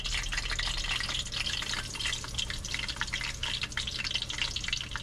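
Hot frying oil sizzling and crackling around a freshly dropped piece of breaded cero mackerel: a dense, steady patter of small pops.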